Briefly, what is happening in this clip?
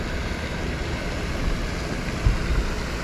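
Steady wind noise buffeting the microphone, with brief low gusts now and then.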